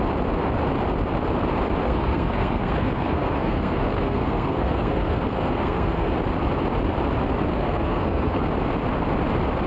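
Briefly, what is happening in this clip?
Steady rushing airflow noise of an L-13 Blaník glider in flight, the wind pressing on a camera mounted outside the cockpit.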